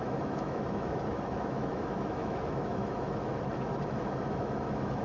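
Steady, even noise of a moving vehicle: road and engine noise with no distinct events.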